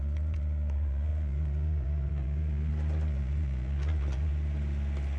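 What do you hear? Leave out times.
1990 Yanmar B50 excavator's diesel engine running steadily.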